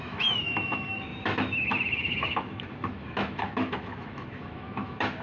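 Plastic drink bottles flipped and landing on a concrete floor: a string of sharp knocks, about six, some in quick pairs. A high whistle-like tone sounds twice in the first half.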